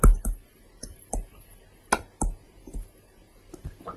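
Stylus clicking against a tablet screen while handwriting: a series of short, irregularly spaced light clicks.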